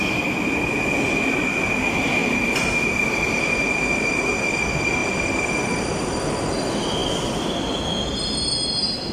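Electric metro train standing at a station platform, with a steady high electrical whine over a low rumble; about seven seconds in, the whine gives way to several higher whining tones that rise in pitch.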